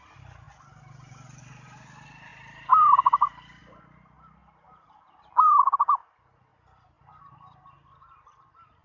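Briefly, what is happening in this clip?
Zebra dove (perkutut) cooing.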